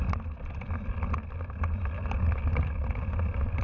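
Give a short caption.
A mountain bike rattling and clattering over a rough, rocky dirt trail, heard through a handlebar-mounted camera, with a steady low wind buffeting on the microphone and many sharp knocks as the wheels hit rocks and bumps.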